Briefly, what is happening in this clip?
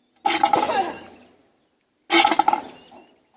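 Three short bursts of a person's voice, with dead silence between them.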